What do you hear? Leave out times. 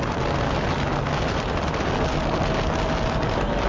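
Steady road and engine noise of a Toyota FJ Cruiser driving along at speed, heard inside the cabin.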